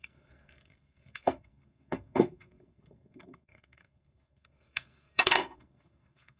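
A few sharp metallic clicks and knocks from a T-handle hex key working the screw of an aluminum Glock magwell baseplate as it is snugged tight. The key is then laid down on a wooden tabletop, giving the loudest knocks about four and a half seconds in.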